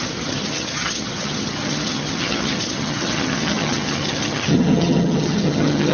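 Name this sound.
thunderstorm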